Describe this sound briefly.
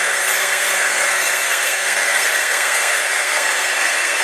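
SRD drill sharpener's electric motor and cup grinding wheel running steadily, grinding the web of a drill bit to form a split point.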